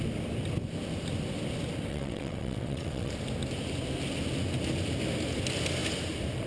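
Steady low rumbling noise from a body-worn GoPro as the player runs: air and movement rubbing over the camera's microphone, with a few faint ticks.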